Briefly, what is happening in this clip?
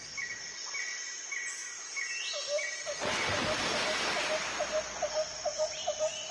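Nature ambience of birds calling and insects chirping in fast repeated trills.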